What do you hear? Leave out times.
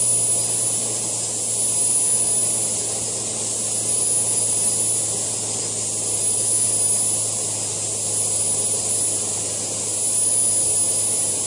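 JetCat PHT2 model-helicopter turbine running at a steady speed on the ground: a high, steady whine over steady rushing noise, with a low hum underneath.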